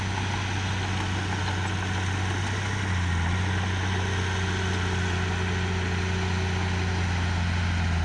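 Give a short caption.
Diesel engine of heavy earthmoving equipment running steadily with a low, even hum that dips briefly a few times.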